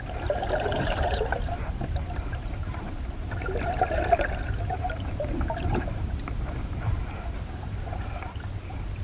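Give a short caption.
Water sloshing and gurgling around a GoPro in its waterproof housing mounted under a moving kayak, over a steady low rumble.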